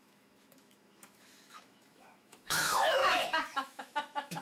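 A man sputters and spits out a mouthful into a sink, then gags and coughs in a quick run of short retching bursts, a reaction to the taste of aftershave-flavoured snow cone. The loud sputter comes about halfway through, after a quiet start.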